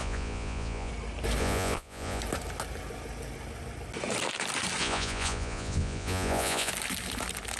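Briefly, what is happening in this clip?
Car tyre rolling slowly over plastic bottles and balloons full of water beads, crushing them in a series of sharp plastic cracks and splats over a low rumble of engine and tyres.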